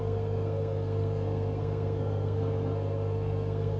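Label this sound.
washing machine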